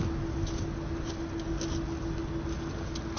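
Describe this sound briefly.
Steady hum from a Tesla Supercharging session, charging equipment running as one constant tone over a low rumble.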